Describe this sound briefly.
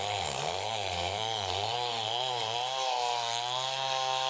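Two-stroke chainsaw cutting lengthwise along a squared log, running loud and continuous. Its engine pitch wavers up and down over and over as the bar works in the cut.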